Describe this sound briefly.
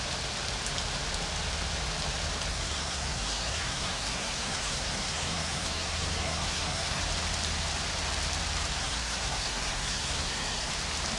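Steady summer rain falling on garden plants and lawn.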